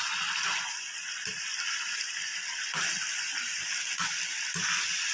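Chicken and radish curry sizzling in a metal pan while a spoon stirs it, with a few sharp clicks of the spoon against the pan.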